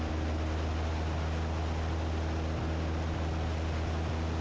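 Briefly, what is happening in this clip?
Cessna 172's piston engine and propeller running steadily in flight, a constant low drone with a steady hum.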